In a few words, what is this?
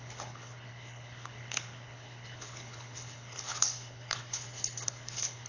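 handling noise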